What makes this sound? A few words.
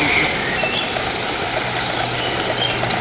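bird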